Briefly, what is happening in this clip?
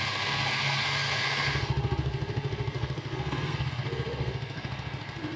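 Yezdi Scrambler's 334 cc liquid-cooled single-cylinder engine idling just after being started, heard through its twin silencers.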